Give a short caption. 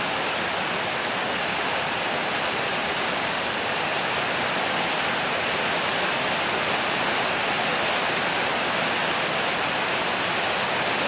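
Fairly heavy rain falling steadily: an even, unbroken hiss.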